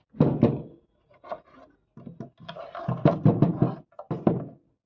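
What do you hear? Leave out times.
Electric hand drill running at full speed through plywood.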